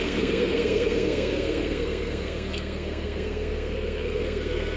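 Vermeer SC60TX stump grinder's engine running steadily, just after its radio remote link has dropped out again.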